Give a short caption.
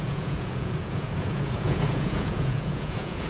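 Toyota RAV4 driving on a wet, broken road, heard from inside the cabin: a steady low rumble of engine and tyre noise.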